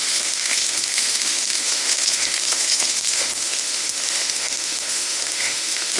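Syrniki (cottage-cheese pancakes) frying in shallow oil in a frying pan: a steady sizzle full of small crackles and pops.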